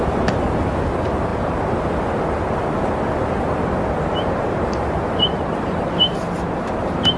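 Outdoor wild ambience: a steady rushing noise, with a bird's short high chirps about once a second starting about halfway through.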